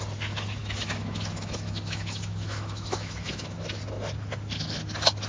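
Soft rustling and a few short clicks as a solar shower bag's buckle strap is fastened around a pine branch, with a sharper click about five seconds in, over a steady low hum.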